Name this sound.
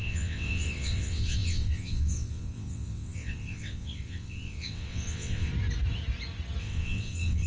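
songbird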